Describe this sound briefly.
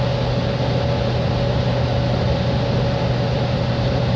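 On board a JR East 205-series electric commuter train: a steady electrical hum from the car's equipment.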